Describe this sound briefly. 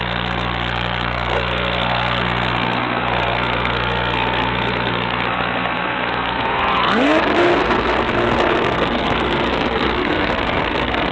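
Onboard audio of a Skywalker FPV plane.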